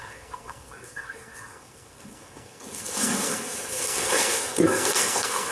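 Knife trimming the skin off aloe vera gel on a plastic cutting board: faint, sparse cutting sounds and small clicks, then one sharp knock of the blade on the board about four and a half seconds in.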